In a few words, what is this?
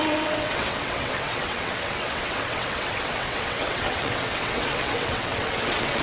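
train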